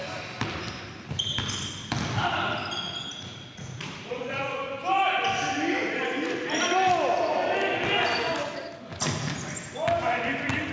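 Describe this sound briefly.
Basketball bouncing repeatedly on a hardwood gym floor, mixed with players' shouts and calls, all echoing in a large gymnasium.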